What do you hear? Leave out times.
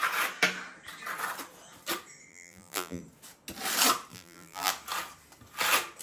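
Steel notched trowel scraping and combing tile mortar across the back of a ceramic floor tile, in a series of short strokes: back-buttering the replacement tile before it is set.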